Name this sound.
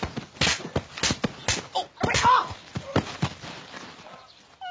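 punch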